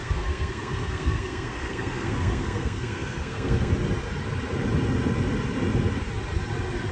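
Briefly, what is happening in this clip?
Air conditioning blower running steadily in the cabin of a Kia EV6 just after it was switched on, a constant rush of air with a faint steady tone, under an uneven low rumble.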